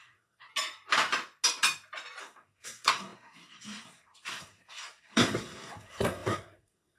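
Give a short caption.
Kitchen clatter of crockery and utensils being handled: an irregular string of sharp knocks and clinks.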